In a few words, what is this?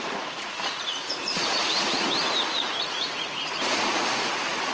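bird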